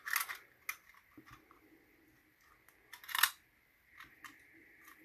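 Light clicks and knocks of a 3D-printed plastic slider and its metal spring and bolt being handled and fitted together, with one louder scraping rattle about three and a half seconds in.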